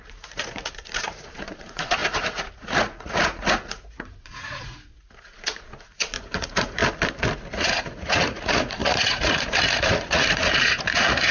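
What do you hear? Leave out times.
Hard, brittle biscuits being handled. A clear plastic tray crinkles and biscuits click and clatter against each other and a plate, in two long crackling stretches with quieter pauses and scattered clicks between.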